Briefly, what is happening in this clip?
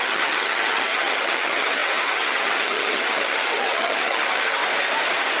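Torrential rain pouring down and floodwater rushing through the street: a loud, steady rush of water.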